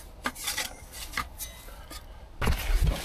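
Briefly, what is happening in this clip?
Metal stove-pipe sections being fitted onto a small tent wood stove.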